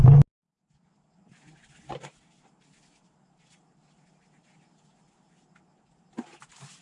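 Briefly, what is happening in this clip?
Sandpaper scrubbed by hand over the edge of an alloy wheel rim, where the tyre bead seats, to clean and smooth it for a better seal.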